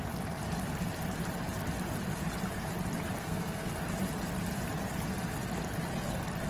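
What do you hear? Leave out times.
Pot of mung bean and jackfruit soup boiling on the stove.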